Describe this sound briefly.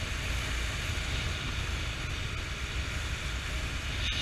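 Steady wind rush buffeting the camera microphone on a Honda CB motorcycle in motion, with the bike's engine and road noise underneath.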